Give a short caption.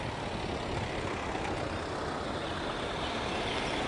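Steady running noise of a car driving slowly along a road.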